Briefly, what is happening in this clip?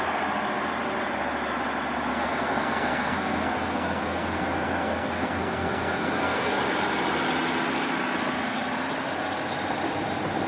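A Northern diesel multiple unit's engines under power as the train pulls away, fading as it goes.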